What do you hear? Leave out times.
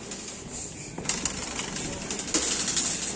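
Steady hum and hiss of a metro station entrance hall, with a few sharp knocks.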